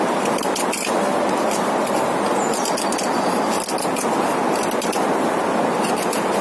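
Serrated knife blade of a Leatherman Wave multi-tool shaving thin curls off a wooden stick to make a feather stick: short scraping strokes in small clusters, roughly once a second, over steady background noise.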